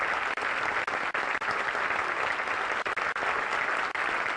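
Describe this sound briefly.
A large audience applauding, a dense, steady clapping.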